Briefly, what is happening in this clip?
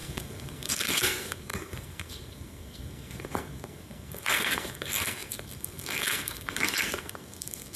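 Foam-bead clay (floam) being pulled out of a plastic tray and squeezed by hand: a run of irregular crackling and crinkling bursts.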